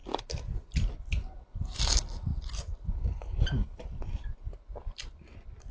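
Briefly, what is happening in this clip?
Close-up eating sounds of crispy chicharon bulaklak, deep-fried pork intestine: a run of sharp, loud crunches as pieces are bitten and chewed, with wet chewing in between.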